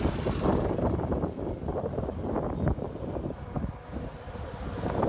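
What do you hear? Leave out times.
Highway traffic passing close by: trucks and smaller vehicles going past with engine and tyre noise that swells and fades, a cement mixer truck among them.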